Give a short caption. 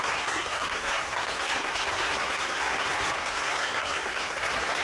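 Roomful of people applauding.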